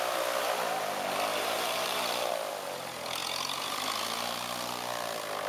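Engine of a large scale-model biplane running on the ground with its propeller turning, the pitch rising and falling several times as the throttle is opened and eased back.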